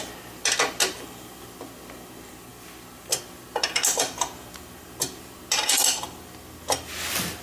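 Allen wrench clicking against metal as screws are tightened snug into a steel plate, in short scattered clusters of sharp ticks with pauses between turns.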